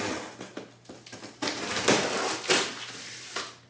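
Large cardboard shipping box being shifted and handled on a wooden workbench: several scraping, rustling noises.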